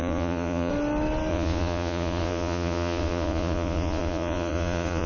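Sport motorcycle engine pulling steadily under throttle, its pitch rising slowly as the bike gains speed, with wind rushing over the microphone.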